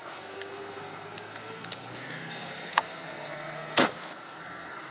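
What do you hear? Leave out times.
Mercedes-Benz W126 driver's door being opened from outside: a few light clicks from the handle.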